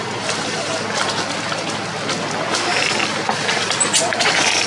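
Dry leaves crackling and rustling as macaques move over leaf litter, a run of sharp crackles in the second half, over a background of indistinct voices.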